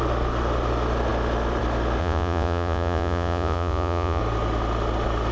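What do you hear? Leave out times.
BMW GS Adventure motorcycle riding at a steady speed on a dusty dirt road: a steady engine note under a constant rush of noise, with no change in pitch.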